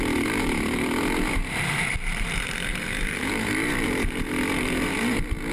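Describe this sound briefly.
Motocross bike engine at race pace, heard up close, revving up and dropping back over and over as the rider accelerates out of turns and shifts, over a steady rushing hiss. A few sharp knocks from the bike over the rough track.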